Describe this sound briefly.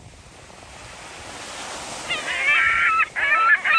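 Gulls calling.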